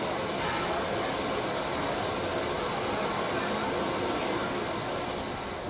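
Loud, steady hiss of steam escaping from the standing AC16 steam locomotive 221A; it drops away suddenly at the very end.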